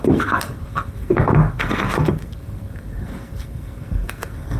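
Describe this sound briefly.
Hands lifting an iPhone X out of its cardboard box tray.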